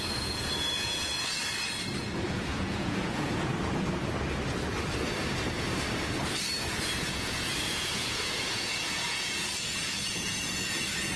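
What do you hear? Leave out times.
Loaded coal hopper cars rolling past close by.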